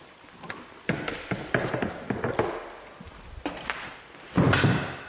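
A series of irregular thumps and knocks, the loudest a heavy thump about four and a half seconds in.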